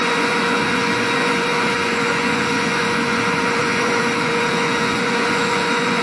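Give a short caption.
Pirna GT028 gas turbine engine running at a steady speed: a constant high whine with several fixed tones over a steady rush of air.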